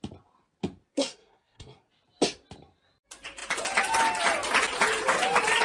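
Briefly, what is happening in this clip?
A dog giving a string of short, separate barks.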